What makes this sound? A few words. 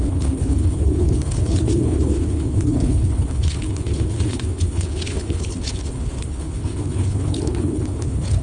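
twigs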